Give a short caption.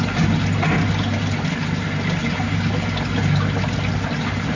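Water trickling and splashing steadily into a shallow plastic tub, over a low steady hum. A few sharp clicks stand out.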